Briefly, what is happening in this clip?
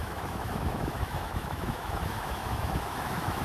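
Ocean surf breaking and washing up a sandy beach.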